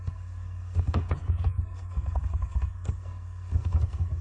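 Computer keyboard being typed on in short bursts of keystrokes, starting about half a second in, over a steady low hum.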